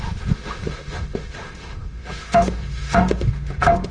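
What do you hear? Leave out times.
Motor Sich walk-behind tractor running as it pulls a rotary plow through soil, with four sharp metallic clanks.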